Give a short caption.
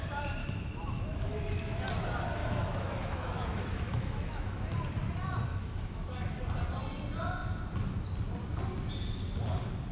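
Volleyballs being hit and bouncing: scattered sharp smacks through the stretch, over indistinct players' voices and calls and a steady low rumble.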